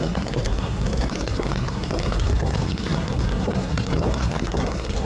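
High-heeled footsteps clicking on a wet street, roughly two steps a second, over a steady hiss of rain.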